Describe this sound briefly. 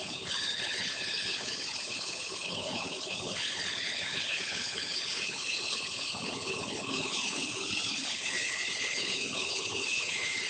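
Band saw running and cutting through small blocks of wood.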